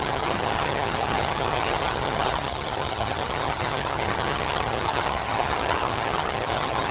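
Steady wash of waves against a rock jetty over a low rumble, with no distinct strikes or splashes standing out.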